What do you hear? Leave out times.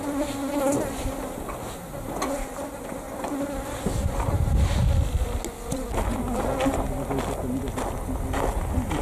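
Flies buzzing around, a hum that wavers up and down in pitch.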